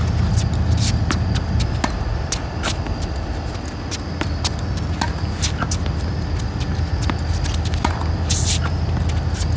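Tennis racket striking the ball on backhand groundstrokes: three sharp hits about three seconds apart, with lighter scuffs and taps of footwork on the hard court between them over a steady low hum.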